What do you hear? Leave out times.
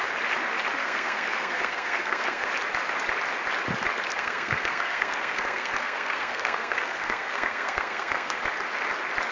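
Large audience applauding steadily, a dense, even patter of many hands clapping.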